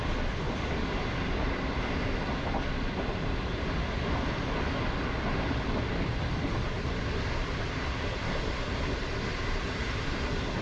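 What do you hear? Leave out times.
Green Line Express passenger train running at about 100 km/h: a steady, loud rumble of wheels on the track.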